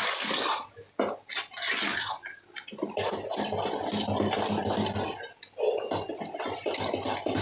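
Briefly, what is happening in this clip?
Metal utensil whisking batter in a stainless steel bowl: faint wet scraping and clinking against the bowl, in spells broken by brief pauses. The batter is being beaten smooth to get rid of lumps.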